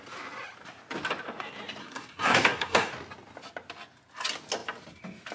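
Plastic upper instrument panel of a 2007–14 Chevy Silverado knocking and scraping against the dash frame as it is worked into place by hand, with two loud clunks about halfway through and a few sharper knocks near the end.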